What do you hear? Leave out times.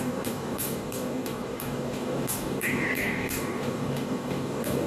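Tattoo machine buzzing steadily as its needle is worked into the skin over an old tattoo to remove it.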